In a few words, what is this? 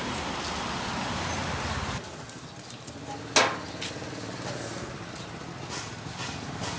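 traffic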